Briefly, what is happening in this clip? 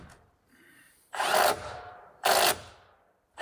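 Hand saw cutting wood by hand: a few short, quick strokes start the cut.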